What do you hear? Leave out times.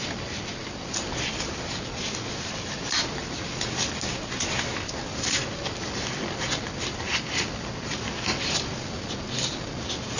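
Thin disposable rubber gloves being pulled onto the hands: soft rubbery rustling and stretching, broken by several sharp snaps of the stretched glove.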